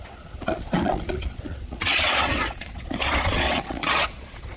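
Small trowel scraping through damp sand and stone dust in a galvanised steel dustbin, in short strokes with a couple of light clinks of metal on metal, as the mix is turned over freshly watered quicklime for hot-mixed lime mortar.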